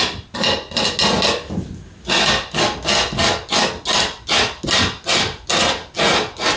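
Quick, scratchy strokes of a painting tool across a stretched canvas, laying on and working thick, wet acrylic paint, about three strokes a second with one longer stroke a little over two seconds in.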